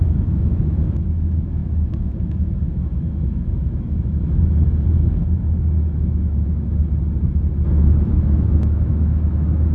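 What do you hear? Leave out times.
Steady car cabin noise while driving: engine hum and tyre rumble on the road, heard from inside the car. The rumble shifts in tone abruptly several times.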